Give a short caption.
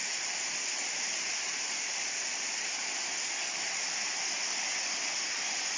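Stream water cascading over rock slabs, a steady rushing.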